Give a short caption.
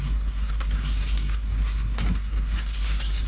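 Dry leaf litter crackling and rustling under lemurs walking and foraging close by, a steady run of small crackles, over a steady low rumble.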